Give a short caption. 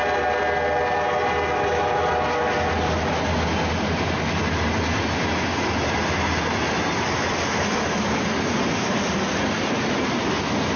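Norfolk Southern freight train led by a GE D9-44CW locomotive sounding its horn.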